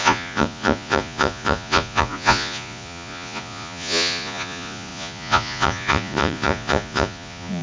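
Ball-peen hammer striking a wooden log in two quick runs of blows, about four a second: about nine blows, a pause of roughly three seconds, then about seven more. The hammering is chipping the dog's stuck nose free of the log. A low wavering whine begins near the end.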